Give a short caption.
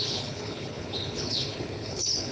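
Small birds chirping.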